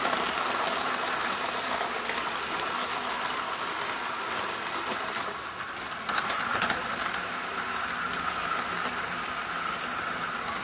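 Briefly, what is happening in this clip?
Garden-railway model train running on its track, heard from a camera riding on one of its wagons: a steady rattle of wheels over the rails with a steady whine, and a few brief louder clatters.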